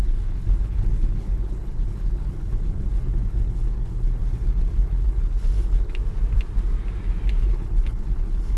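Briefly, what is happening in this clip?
Steady low road and tyre rumble heard inside the cabin of a BMW 740Le iPerformance plug-in hybrid sedan driving at city speeds, with a few faint ticks about a quarter and half way through.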